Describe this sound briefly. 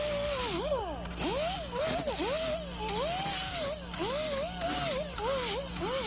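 Air-powered angle grinder with a coarse sanding disc grinding into Styrofoam: a loud hissing whine whose pitch dips and rises again and again as the disc is worked over the foam.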